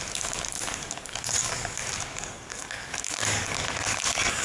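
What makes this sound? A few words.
plastic wrapper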